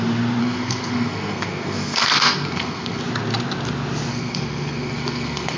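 Computer keyboard keys clicking while logging in to Windows: a loud clatter about two seconds in, then scattered lighter key clicks and two more near the end. A steady low hum runs beneath.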